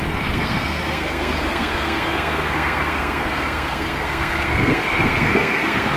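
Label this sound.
jet airliner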